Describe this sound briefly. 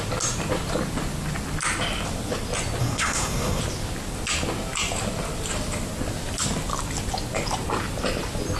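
Close-up wet eating sounds: lip smacks, finger licking and mouthing of oat fufu dipped in peanut butter soup, in short sharp smacks at irregular intervals.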